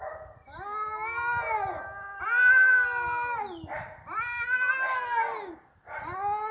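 A cat yowling: after a short rougher sound at the start, four long drawn-out calls, each rising and then falling in pitch. This is the angry, threatening yowl of a cat squaring up for a fight.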